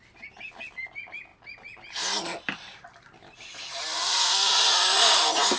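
Swan cygnets peeping: a quick run of short, high whistled calls, about five a second, in the first two seconds. From about four seconds in, a loud rushing noise takes over.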